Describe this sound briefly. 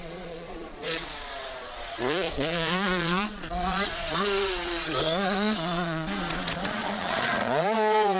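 85cc two-stroke motocross bikes revving hard, the engine pitch climbing and dropping back repeatedly as they accelerate out of corners and shift gears.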